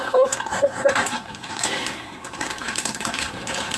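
Sparse light clicks and scrapes from a live crab's legs and claws on a hard surface, in a small room.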